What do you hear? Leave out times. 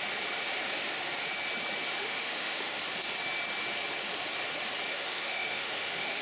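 Jungle insects, likely cicadas, droning steadily.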